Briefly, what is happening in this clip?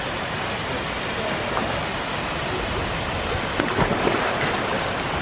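Steady rush and splashing of water in an outdoor swimming pool.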